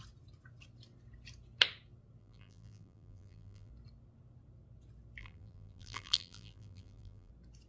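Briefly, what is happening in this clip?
Slime with mini balls mixed through it being squished and worked.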